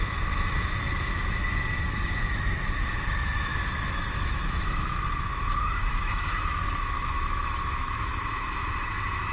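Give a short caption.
KTM 1090 Adventure's V-twin engine running at a steady cruise under heavy wind rush.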